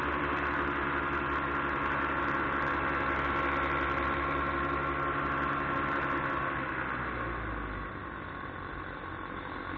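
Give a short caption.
Paramotor engine and propeller running steadily at power in flight.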